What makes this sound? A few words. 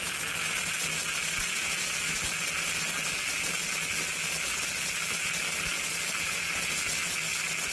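welding arc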